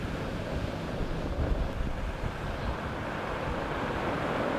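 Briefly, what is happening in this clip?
Foamy surf washing and churning over rocks, with wind buffeting the microphone.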